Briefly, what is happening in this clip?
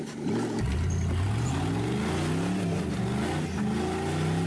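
Full-size Chevy pickup rock crawler's engine revving under load, its pitch rising and falling in repeated surges as the truck climbs a rock ledge with its wheels spinning on the rock.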